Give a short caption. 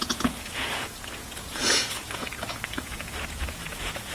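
Nigerian Dwarf doe licking her newborn kid clean.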